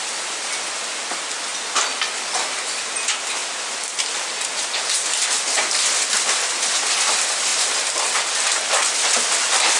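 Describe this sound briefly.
Hailstorm with heavy rain: a dense hiss with many sharp ticks of hailstones striking the roof overhead and the ground.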